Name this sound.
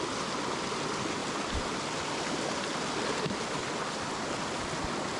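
stream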